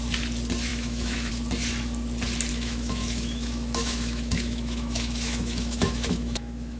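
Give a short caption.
Gloved hand tossing and squeezing seasoned julienned Korean radish salad (musaengchae) in a glass bowl: an irregular wet, crackly rustle of the radish strips.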